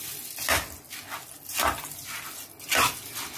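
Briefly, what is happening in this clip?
A metal slotted spoon clanks and scrapes against a metal cooking pot while stirring rice into tomato sauce for mahshi stuffing.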